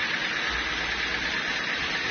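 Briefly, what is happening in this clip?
Band sawmill running steadily and sawing a slab off a hard, dry log: a constant high hiss-whine of blade and motor.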